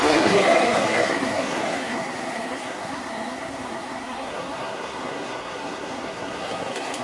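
Lok 2000 (Re 460-type) electric locomotive at the rear of the KTT double-deck train passing through the station without stopping. The running noise, with a faint steady whine, dies down over the first two seconds or so as the train moves away, leaving a lower steady rumble.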